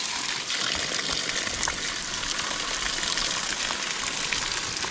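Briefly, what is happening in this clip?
Water running steadily.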